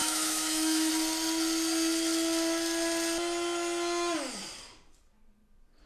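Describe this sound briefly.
Small electric blade grinder grinding golden flax seeds into meal.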